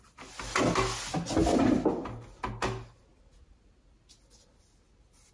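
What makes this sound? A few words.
paintbrush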